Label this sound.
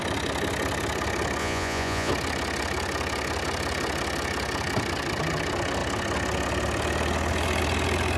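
tractor engine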